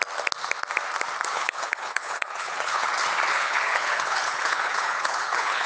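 Congregation applauding: separate claps at first, thickening about two and a half seconds in into full, dense applause.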